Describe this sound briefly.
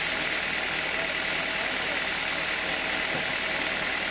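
Band sawmill machinery running steadily with a hum and a high whine.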